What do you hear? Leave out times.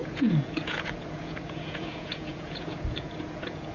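Someone eating: crunchy bites and chewing with scattered sharp clicks and knocks, over a steady low hum.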